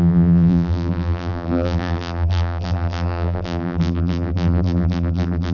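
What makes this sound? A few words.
spray bottle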